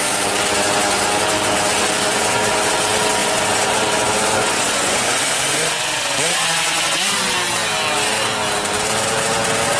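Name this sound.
motorcycle engine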